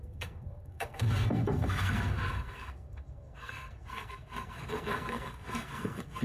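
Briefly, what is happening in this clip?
Lumps of charcoal clinking and scraping against each other and the oven's stone floor as they are pushed about with tongs, in irregular knocks and scrapes.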